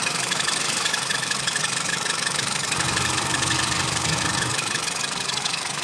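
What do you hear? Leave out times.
Nissan YD22DDTi 2.2-litre four-cylinder turbodiesel idling steadily, running with the bonnet open.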